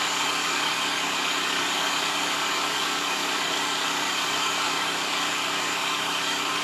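Diesel engine of a Yanmar YT333 tractor idling steadily, heard from inside the tractor's cab.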